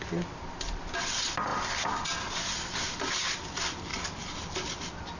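Kitchen clatter during breading of shrimp skewers: several sharp, irregularly spaced clinks and knocks of dishes and utensils.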